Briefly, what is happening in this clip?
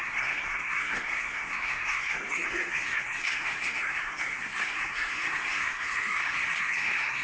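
A large flock of birds calling all at once: a steady, dense chatter of many overlapping short calls, as the birds wheel up out of roosting trees in the dark.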